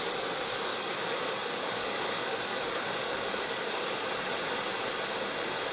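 PG-550 powder flame spray gun running, its flame jet making a steady, even noise as it sprays thermoplastic powder onto the part.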